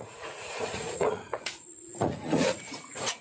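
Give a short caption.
Metal hand tools and outboard-motor parts clinking and knocking at irregular moments as the engine is taken apart.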